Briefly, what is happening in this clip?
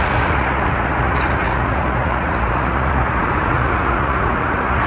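Jet engines of a Boeing 777 taxiing past at idle thrust: a steady rushing hum.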